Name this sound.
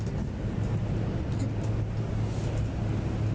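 vehicle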